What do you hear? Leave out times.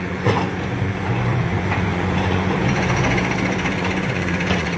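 Kobelco SK480 excavator's diesel engine running steadily as its single-shank ripper tooth tears through hard, rocky ground. Irregular knocks and scrapes come from the tooth striking and dragging stone.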